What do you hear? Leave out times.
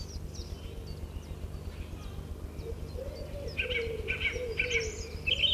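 Woodland songbirds singing, a mix of chirps, whistles and fast trills.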